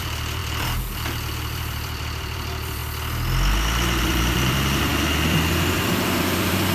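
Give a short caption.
Tata 1618 4x4 tipper truck's diesel engine working under load as the loaded truck pulls through deep mud. It idles.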